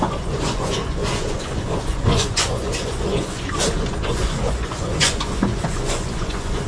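A pen of piglets moving about, with scattered short sharp clicks and knocks, likely trotters on the slatted floor, over a steady low hum.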